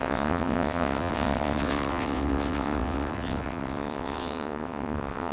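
Race car engine at full speed passing the grandstand of an oval track, its note falling slowly and easing a little as the car moves away.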